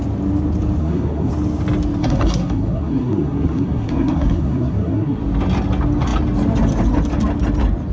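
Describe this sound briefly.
Kobelco excavator's diesel engine and hydraulics running steadily under load, heard from inside the cab, with a steady hum throughout. Occasional sharp knocks come through as the bucket and hydraulic thumb grip, lift and shake out a tree stump.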